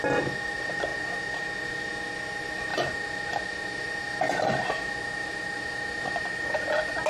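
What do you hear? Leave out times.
Kitchen utensils and bowls being handled at a work counter.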